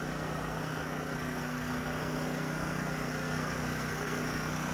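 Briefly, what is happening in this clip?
Heavy work vehicles' engines idling steadily, a constant low hum.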